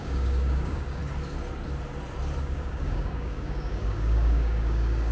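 Low, uneven rumble of street traffic, swelling louder for a second or two a little past the middle.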